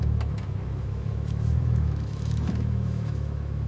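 Mitsubishi Lancer Evolution VI's turbocharged 2.0-litre four-cylinder (4G63) running at low revs while the car is driven slowly, heard from inside the cabin as a steady low drone.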